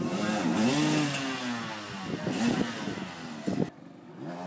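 Dirt bike engine revving hard and unevenly, its pitch rising and falling again and again as the rider works the bike over logs. It drops off abruptly about four seconds in, leaving a quieter engine running.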